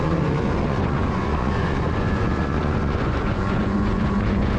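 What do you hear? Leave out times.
Snowmobile engine running at trail speed under wind rush, heard from the rider's seat.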